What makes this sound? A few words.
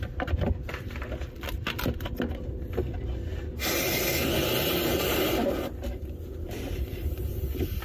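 air hose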